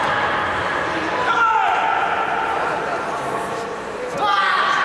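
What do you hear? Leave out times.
Several voices shouting and calling out in a sports hall during a karate kumite bout.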